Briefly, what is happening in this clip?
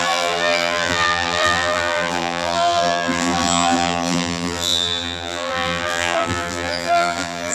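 A basketball dribbling on a hardwood gym floor during a game, with players and spectators shouting and talking throughout, echoing in the large gymnasium.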